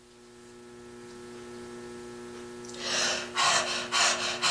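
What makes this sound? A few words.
human panting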